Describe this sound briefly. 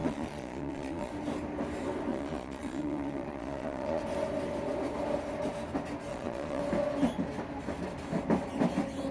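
Class 170 Turbostar diesel multiple unit heard from inside the vestibule while running: a steady hum of the underfloor diesel engine over the rumble of wheels on rail.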